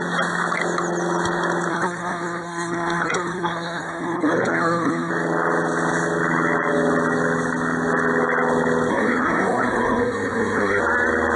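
Footsteps and gear brushing through tall dry grass in uneven swells, over a faint steady mechanical hum. A couple of light clicks come about half a second in.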